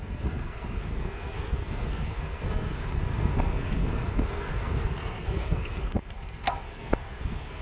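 Wind buffeting the microphone of a camera mounted on a moving road bike: a steady, fluttering low rumble, with a few short sharp clicks about two-thirds of the way through.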